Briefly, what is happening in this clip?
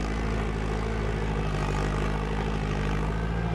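Farm tractor engine running steadily under load while pulling a plow through sod.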